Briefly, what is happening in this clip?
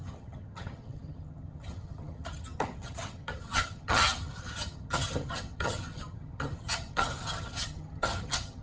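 Metal plastering trowel scraping and rubbing wet black Venetian plaster (marmorino) across a sample board in quick, irregular strokes.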